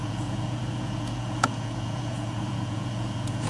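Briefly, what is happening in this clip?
A steady low mechanical hum, like a small motor or appliance, with a few short clicks and knocks.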